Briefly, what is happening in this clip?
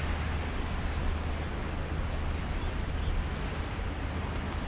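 Steady low rumble and wind noise, with a few short, faint duck-like bird calls.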